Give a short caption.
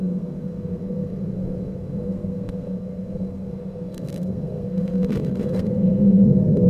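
A steady low hum.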